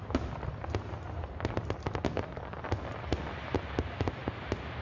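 Dense barrage of aerial fireworks: rapid, overlapping bangs and crackles, several a second, over a continuous low rumble.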